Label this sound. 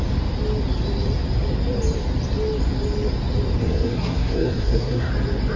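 outdoor ambience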